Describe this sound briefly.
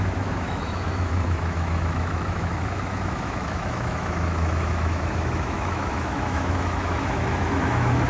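Vehicle engine idling.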